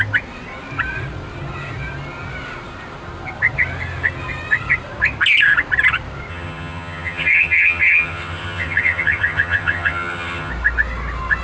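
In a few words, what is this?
bulbul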